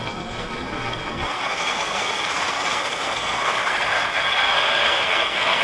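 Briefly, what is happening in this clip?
An automatic car wash heard from inside the car: a steady rush of water spray and rotating brushes scrubbing foam over the windows and body.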